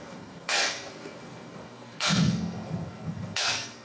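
Three sharp wooden clacks of a jukbi (Buddhist bamboo clapper), evenly spaced about a second and a half apart, each with a short ring in the hall: the signal that opens a moment of silent prayer.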